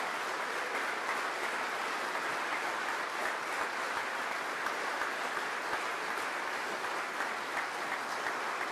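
Sustained applause from a large crowd clapping steadily.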